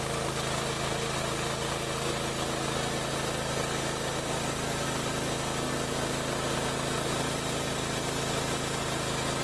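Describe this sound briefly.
Gasoline engine of a portable two-post bandsaw mill running steadily under load while the band blade saws lengthwise through a log.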